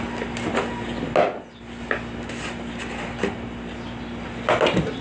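Plastic screw stopper of a hot-water vacuum flask being twisted off and lifted out: scattered clicks and knocks, the sharpest about one and a half seconds in and a quick pair near the end.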